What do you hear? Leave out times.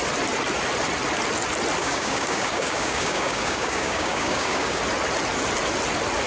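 Steady flowing water of a stream, with a few faint clicks here and there.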